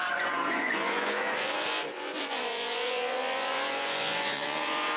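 A BMW Z4 and a Cupra accelerating hard from a drag-race launch, with tyres squealing briefly at the start. Engine pitch climbs, drops at a gear change about two seconds in, then climbs again.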